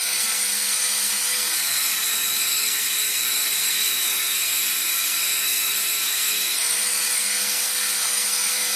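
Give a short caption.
Einhell TC-BS 8038 800 W belt sander running steadily, mounted as a bench grinder, with a steel knife blade ground against its belt.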